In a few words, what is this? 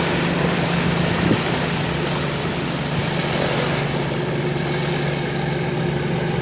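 propeller aircraft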